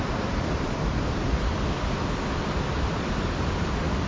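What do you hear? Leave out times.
Steady rushing of a river in flood, running high after heavy rain.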